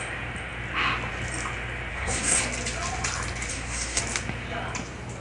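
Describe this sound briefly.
Dog mouthing and chewing a plush toy, with faint light clinks like the metal tags on its collar jingling. The sounds are soft and scattered.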